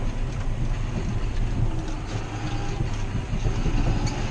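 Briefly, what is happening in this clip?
John Deere 7530's six-cylinder diesel running steadily as heard inside the cab, with faint rising whines as the AutoPowr transmission picks up road speed.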